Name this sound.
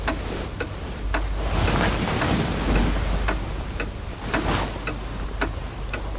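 ticking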